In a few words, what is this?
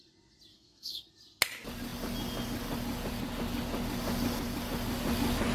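toy motor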